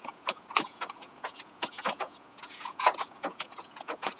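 Close-up eating sounds: a man chewing a spoonful of stew, with irregular short wet mouth clicks and smacks, several a second.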